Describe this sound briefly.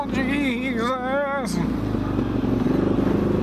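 A vehicle's engine running as it drives through mud, its revs rising and falling.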